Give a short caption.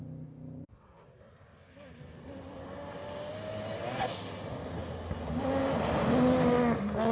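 A rally car's engine pulls away on gravel and fades.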